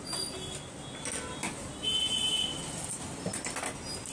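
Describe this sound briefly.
Tailor's chalk scraping on cloth and a long straight ruler being moved and set down on the cutting table: scattered sharp clicks and taps over a low hum.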